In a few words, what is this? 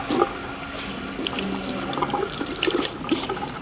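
water tap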